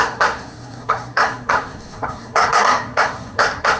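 Chalk writing on a blackboard: a quick run of short, sharp taps and scratches, roughly three a second, as each letter is stroked out.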